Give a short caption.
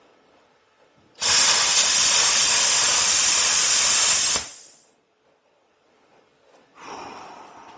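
Riverweld AG-60 plasma torch on an Everlast SuperUltra 206si cutting thin, dirty sheet steel at 35 amps.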